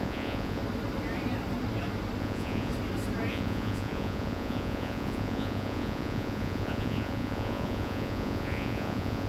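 Steady rushing roar of a powder-coating booth with an electrostatic powder gun spraying a base coat onto a hanging steel tumbler.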